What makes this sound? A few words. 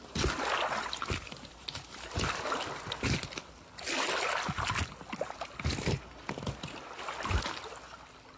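lake waves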